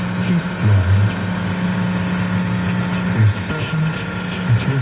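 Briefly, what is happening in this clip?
Car AM radio tuned to 530 kHz, picking up a weak, distant daytime station: static with a steady low hum, and faint snatches of a voice coming through now and then.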